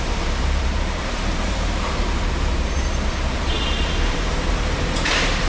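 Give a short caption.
Steady low rumble of a car driving along a road.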